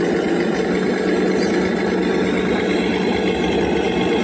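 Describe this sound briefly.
Hydraulic pump of a radio-controlled long-reach CAT excavator model running steadily as a continuous whine. Its pitch shifts slightly now and then as the boom and arm move under load.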